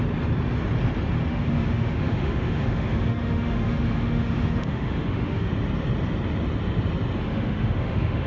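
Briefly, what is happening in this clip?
Steady road and engine noise heard from inside a car's cabin while it cruises along the highway: an even low rumble of tyres and engine.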